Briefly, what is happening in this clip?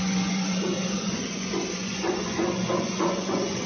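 Air-cooled spindle of a 3-axis CNC router running and cutting a wood panel: a steady high hiss over a low hum.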